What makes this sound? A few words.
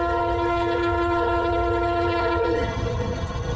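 freight train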